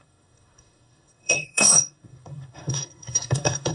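Two sharp, ringing clinks of a metal teaspoon against a drinking glass about one and a half seconds in, then a run of soft, irregular sounds of slime being worked by hand in a plastic bowl.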